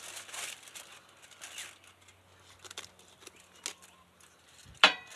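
Hand pepper grinder being twisted, grinding peppercorns in short gritty bursts, with a sharp click about five seconds in.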